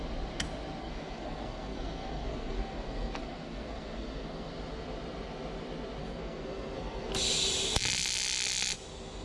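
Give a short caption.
TIG welding arc on stainless steel.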